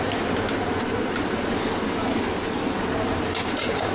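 Hot water from a pot of parboiled potato sticks pouring and draining through a metal mesh strainer into a steel sink, steady throughout. A few short light clicks come near the end.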